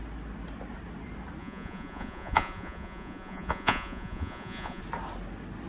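A toddler's metal-headed spoon clicking against a bowl while scooping macaroni: three sharp clicks, one near the middle and two close together about a second later, over a low steady hum.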